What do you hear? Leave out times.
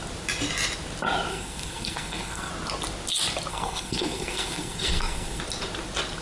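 A metal fork clinking and scraping on a ceramic plate over and over, with close-miked chewing of mouthfuls of food. The clinks come as many short, separate hits.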